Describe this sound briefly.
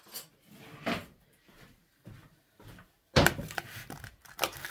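Scattered household knocks and rustles.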